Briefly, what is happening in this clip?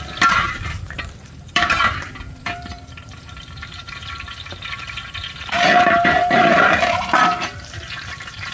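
Oil sizzling hard in a large iron wok with chili powder, shallots and garlic frying, while a metal spatula scrapes and stirs against the wok.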